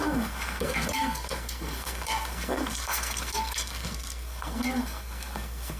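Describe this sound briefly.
Labradoodle puppies giving short yips and small whimpering growls as they play.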